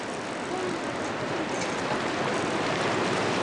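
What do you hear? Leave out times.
Steady rush of fast-flowing river rapids, with a few faint voices in the background.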